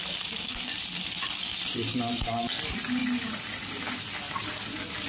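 Small pieces of fat sizzling in hot oil in a kadai as they melt down, with a steady frying hiss. A steel ladle stirs and now and then clicks against the pan.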